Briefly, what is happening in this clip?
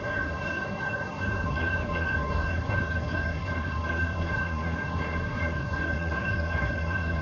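Railroad grade-crossing warning bell ringing steadily with a quick repeating ding, over a low rumble: the crossing is activated for an approaching train.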